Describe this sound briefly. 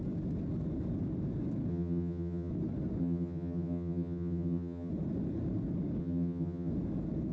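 Steady, even low rumble inside the cabin of a Boeing 737-700 taxiing on the ground: its CFM56 jet engines run steadily at low thrust while the airframe and wheels rumble over the taxiway.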